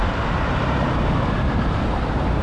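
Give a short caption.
Steady city road traffic, an even wash of passing-vehicle noise over a continuous low rumble, with no single event standing out.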